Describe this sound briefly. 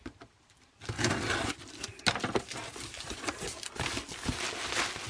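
Cardboard shipping box being handled and opened.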